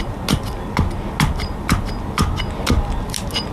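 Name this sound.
axe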